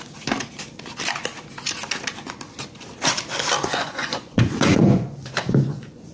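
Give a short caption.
Unboxing handling noise: a cardboard box and its packaging rustled and set down, with irregular clicks and knocks as two 18650 lithium-ion cells are handled and fitted into a plastic two-bay battery charger.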